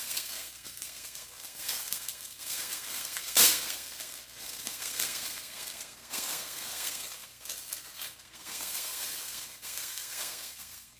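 Clear plastic bag crinkling and rustling as a jersey is pulled out of it, with one loud sharp crackle about three and a half seconds in.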